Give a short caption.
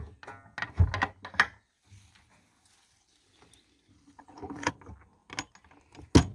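Wooden-framed wire-mesh lid of a rabbit hutch run being lifted and handled: a string of knocks, clatters and rattles of timber and wire.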